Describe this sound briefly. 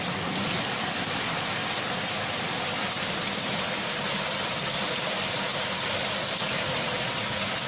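Steady rain falling on a street and surfaces, with fine patter of drops.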